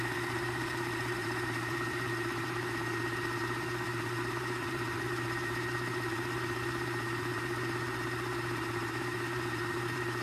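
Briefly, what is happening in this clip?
Telex Copyette 1 & 3 cassette duplicator: a few sharp clicks as the master cassette is pushed into its slot.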